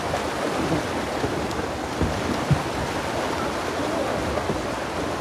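Dense, steady splashing of a mass of farmed coho salmon thrashing at the surface as they are crowded together in a net pen at harvest.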